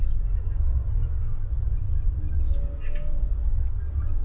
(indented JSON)
{
  "title": "ooij, hotel garden",
  "date": "2011-11-04 15:18:00",
  "description": "Early Fall. Walking in the garden of the Oortjeshekken Hotel in the early morning. The sound of several bird voices including wild gooses that gather on a nearby meadow. In the distance church bells and the sound of planes and traffic passing by\ninternational village scapes - topographic field recordings and social ambiences",
  "latitude": "51.86",
  "longitude": "5.93",
  "altitude": "14",
  "timezone": "Europe/Amsterdam"
}